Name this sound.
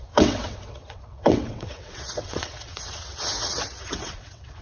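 wood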